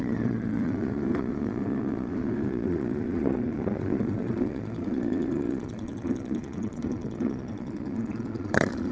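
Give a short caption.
Several motorcycle engines idling and pulling away at low speed in a group, including the camera bike's own engine. The engine note rises and falls with the throttle, and three sharp clicks come through along the way.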